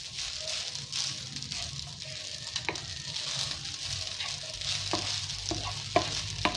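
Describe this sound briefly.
Fried rice sizzling in a nonstick frying pan as a wooden spoon stirs and turns it, with scattered knocks and scrapes of the spoon against the pan.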